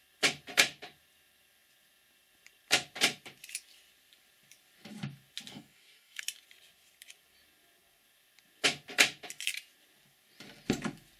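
Seat's central-locking door actuators clunking in quick pairs several times as the newly programmed remote locks and unlocks the car, a sign the remote now works. The door handle is pulled and the latch releases as the door opens.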